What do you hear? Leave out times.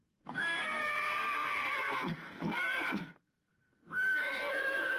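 Horse neighing.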